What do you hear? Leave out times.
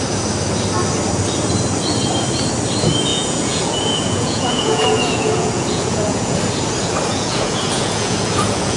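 Steady outdoor background noise with a bird's short high chirps, repeated in runs of several at a time throughout.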